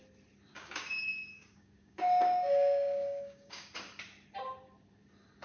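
Robot vacuums' power-on beeps and chimes as they are switched on one after another: a short high beep about a second in, then a falling two-note chime, the loudest sound, a few sharp clicks, and another brief chime near the end.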